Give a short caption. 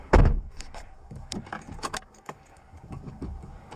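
Car-cabin handling noises.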